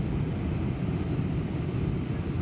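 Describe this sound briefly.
Steady low rumble of cabin noise inside a Boeing 747-400 on approach to landing: engine and airflow noise heard from a window seat over the wing.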